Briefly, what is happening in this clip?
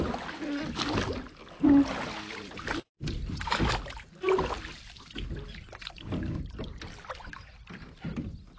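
A wet multi-hook fishing line hauled by hand over the side of a wooden boat.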